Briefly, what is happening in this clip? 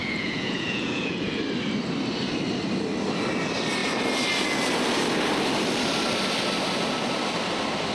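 Tu-22M3 bomber's twin turbofan jet engines whining and rushing as it comes in to land and rolls along the runway.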